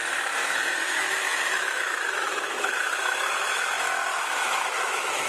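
Handheld electric power tool running continuously against a wooden board, its motor whine dipping in pitch around the middle and coming back up, then easing off at the end.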